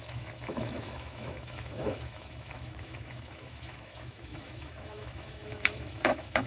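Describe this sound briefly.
Coconut milk boiling and bubbling in a pot with crabs, squash and string beans, over a steady low hum.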